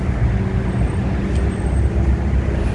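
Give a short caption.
Steady low hum of an idling engine, with a few faint light clicks over it.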